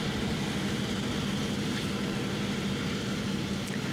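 Steady outdoor background noise: an even low rumble with a faint constant hum and nothing else standing out.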